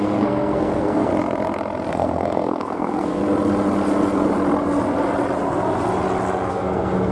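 OH-6 light observation helicopter flying low overhead: a continuous turboshaft and rotor sound with steady tones that shift slightly in pitch as it passes.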